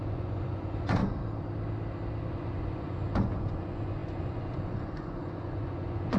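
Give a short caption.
Heavy rotator wrecker's diesel engine running steadily to power the boom as it lifts a leaning loaded trailer by its axles, with a handful of short sharp knocks scattered through.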